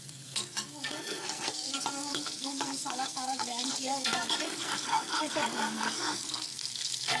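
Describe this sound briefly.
Sliced onion frying in hot oil in a metal pot.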